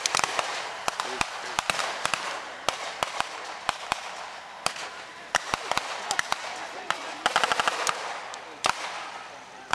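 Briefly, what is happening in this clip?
Blank gunfire from a battle reenactment: scattered single shots.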